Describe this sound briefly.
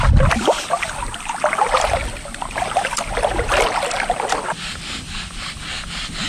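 Water splashing and sloshing close by while a fishing rod and reel are handled at the water's edge.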